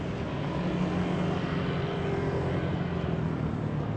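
A motor vehicle's engine hum that grows louder about a second in and then eases off, over a steady hiss of rain.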